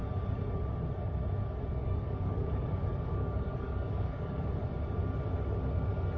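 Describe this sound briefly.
Air ambulance helicopter running on the ground: a steady high turbine whine over a low rumble, unchanging throughout.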